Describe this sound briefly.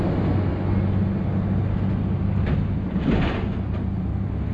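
Wind rushing over the microphone of a helmet-mounted camera while cycling.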